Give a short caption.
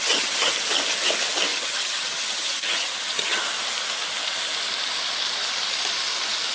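Spiced onion-and-tomato masala sizzling in hot oil in a pan.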